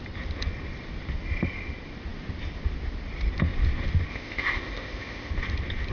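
A caver moving over rock, heard through a helmet-mounted camera: scuffing and scraping, with two sharp knocks about two seconds apart, over a low rumble of handling noise from the helmet.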